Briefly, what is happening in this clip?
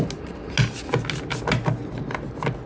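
A tarot deck being handled and shuffled by hand: scattered sharp clicks and taps of the cards.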